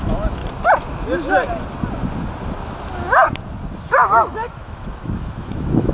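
A dog barking in short calls, about six in all: one a second in, two softer ones just after, a loud one at about three seconds and a quick double bark a second later. A low rumble of wind on the microphone runs underneath.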